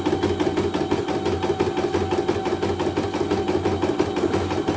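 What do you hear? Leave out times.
A CNY computerized embroidery machine stitching a design in its hoop: a steady, fast needle rattle.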